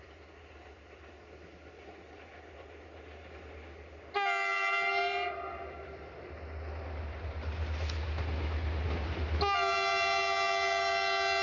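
CFR class 64 diesel-electric locomotive (EMD-engined rebuild of the 060-DA) approaching with its diesel rumbling louder, sounding its air horn: a short blast about four seconds in, then a long blast starting near nine and a half seconds in.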